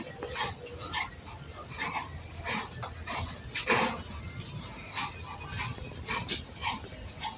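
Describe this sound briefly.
Steady, high insect chirring, with faint irregular swishes and rasps of coconut coir fiber being pulled through hand combs.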